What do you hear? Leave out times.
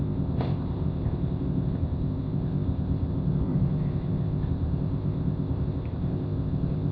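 Steady low hum and rumble of a quiet prayer hall.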